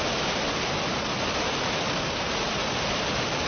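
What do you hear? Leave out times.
Dettifoss waterfall's thunderous roar, a loud, steady rushing of a huge volume of glacial river water plunging over the brink and churning at its foot.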